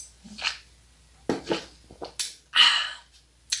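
A person drinking soda from a glass: short swallowing and mouth noises, a few sharp clicks as the glass is handled, and a breathy exhale about three seconds in.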